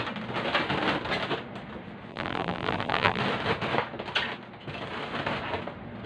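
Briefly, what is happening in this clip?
Twisted latex modelling balloons rubbing and squeaking against each other as a balloon flower bouquet is handled and arranged. The sound comes in several stretches of dense squeaks with short pauses between them.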